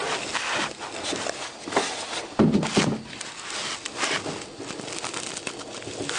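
A steamed oak frame being bent and pressed by hand into a clinker dinghy hull: irregular wooden scraping, rubbing and creaking against the planking, with a louder knock about two and a half seconds in.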